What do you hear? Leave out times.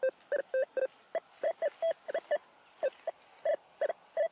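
Rutus Alter 71 metal detector on its basic (Dynamik) program giving many short, choppy beeps in irregular runs as the coil is swept over the ground.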